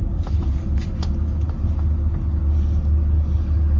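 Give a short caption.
Inside a car's cabin while it drives slowly: a steady low rumble of engine and road noise, with a faint steady hum above it and a few light clicks.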